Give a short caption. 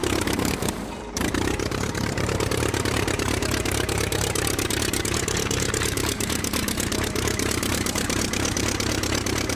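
Small battery-powered DC motor driving a homemade conveyor belt, running steadily with a mechanical rattle.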